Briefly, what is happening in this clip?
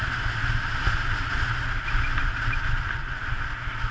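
Wind rushing over the microphone and a steady low rumble of tyres on asphalt as a road bicycle coasts fast downhill.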